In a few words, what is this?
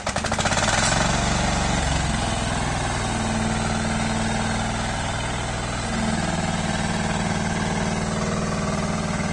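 tractor engine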